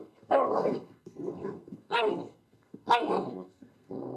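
Nine-week-old golden retriever puppy barking in play, five barks about a second apart.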